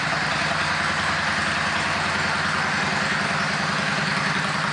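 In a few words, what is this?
motorcycle engine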